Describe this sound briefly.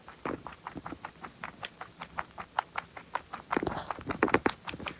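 A Netherland dwarf rabbit drinking from the nozzle of a hanging water bottle.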